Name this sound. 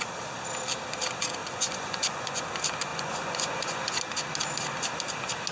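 parts handling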